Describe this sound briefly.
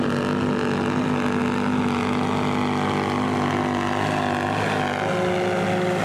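Engine of a lifted Dodge Ram 1500 on oversized tyres running steadily as the truck wades through shallow water, with water splashing and churning around the wheels.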